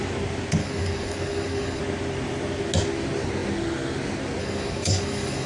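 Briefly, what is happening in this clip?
Casino chips clicking against each other as stacks are handled and counted.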